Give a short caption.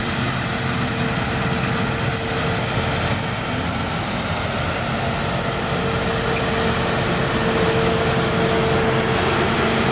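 Claas Lexion 580 combine harvester running while harvesting grain.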